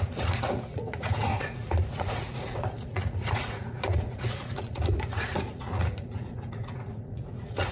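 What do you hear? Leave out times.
Hands tossing and mixing seasoned raw chicken pieces in a bowl: irregular soft thumps and knocks.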